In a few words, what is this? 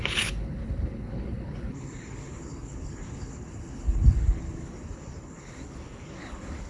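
paper bag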